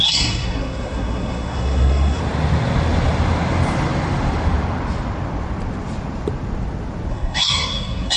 City Owl
Tawny Owl (Strix aluco)
Zoom H2 recorder, internal mics.
The Hague, The Netherlands, 21 June 2009